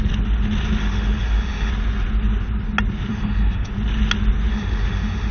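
A 2020 Infiniti QX80 driving slowly through slalom turns, heard from a camera on its hitch-mounted bike rack: a steady low rumble of engine and road noise. Two faint short clicks come about two and a half and four seconds in.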